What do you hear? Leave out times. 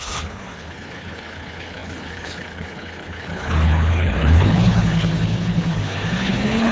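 Three sharp clunks of car doors shutting.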